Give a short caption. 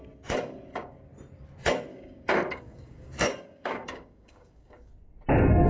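A long steel bar striking and working against a steel truck-body panel: about a dozen irregular, sharp metallic knocks, each with a short ring.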